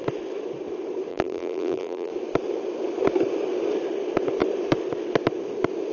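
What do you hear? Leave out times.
Class IV–V whitewater rushing and churning close around a kayak, picked up by a helmet camera and played back at double speed, with many sharp clicks and crackles throughout.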